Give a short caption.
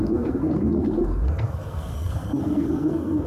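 Muffled underwater sound.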